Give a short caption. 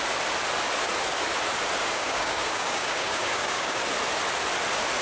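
A dense shoal of farmed tra catfish thrashing at the surface in a feeding frenzy as pellet feed hits the water: a steady, loud rush of splashing and churning water.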